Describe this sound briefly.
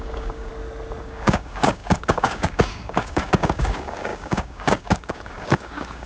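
Foley footsteps for a bear cub, made by leather-gloved hands patting and pressing on a dirt-and-sand floor.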